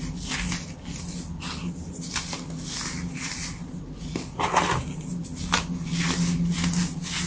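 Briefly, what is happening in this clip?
Baking soda crunching and squeaking as fingers squeeze and crumble it, a steady run of irregular little crunches with a few louder ones.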